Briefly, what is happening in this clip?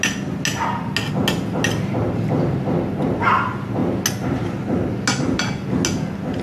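Metal spoon and fork clinking and scraping against ceramic plates and bowls during eating, about ten sharp clinks spread unevenly. A dog yips a few times in the background, and a steady low hum runs underneath.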